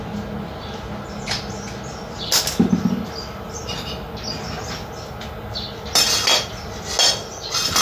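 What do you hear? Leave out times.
Scattered knocks and clatter of things being handled and moved by hand.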